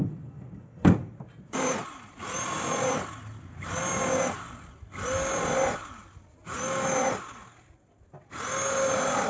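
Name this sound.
electric drill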